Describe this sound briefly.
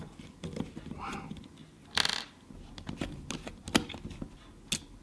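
A small screwdriver backing tiny screws out of an odometer's stepper motor: scattered light clicks and taps.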